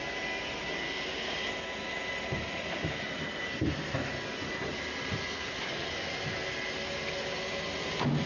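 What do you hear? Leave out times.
iRobot Roomba robot vacuum running, a steady whir with a faint steady whine. A few short knocks break through it.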